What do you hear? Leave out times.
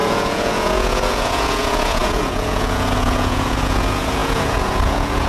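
LS1-swapped Chevrolet Silverado's 5.7 V8 accelerating hard during a roll race, heard from inside the cab with heavy wind and road noise.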